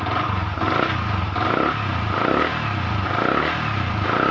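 Yamaha Vixion's single-cylinder, liquid-cooled four-stroke engine being revved in a series of about five quick throttle blips, each rising and falling, then dropping back toward idle near the end. The engine has just been rebuilt after overheating and runs smoothly.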